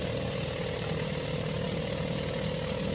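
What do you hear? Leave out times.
Pressure washer running steadily while a rotary surface cleaner sprays across concrete: a constant engine-like drone under the hiss of the water jets.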